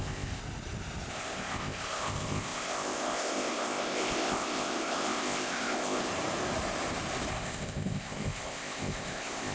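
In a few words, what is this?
sea surf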